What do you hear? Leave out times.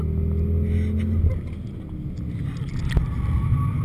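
Ford Focus RS engine heard from inside the cabin at full throttle.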